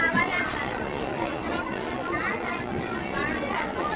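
Many children's voices chattering and talking over one another in a crowd, with one high voice standing out near the start.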